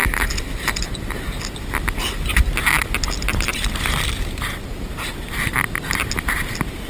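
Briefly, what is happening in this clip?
Dogs trampling, digging and nosing in deep snow right at the microphone: irregular crunching, scraping and scuffing.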